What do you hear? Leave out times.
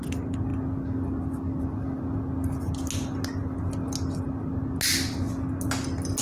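Diagonal wire cutters snipping notches into a small white plastic box lid: scattered clicks and a few crisp snaps.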